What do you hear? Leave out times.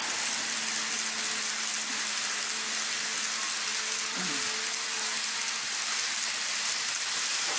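N-gauge model train, an electric locomotive hauling blue sleeper coaches, running on the layout track: a steady rushing hiss of the wheels on the rails, with a faint low motor hum underneath.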